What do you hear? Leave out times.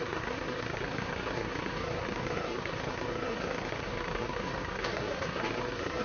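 Case 105 JXU tractor's diesel engine running steadily while its homemade front crane lifts a 600 kg jumbo bag.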